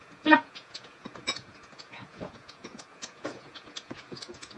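Boiled crayfish shells being cracked and peeled by hand: a run of small, irregular clicks and crackles, with one louder short sound about half a second in.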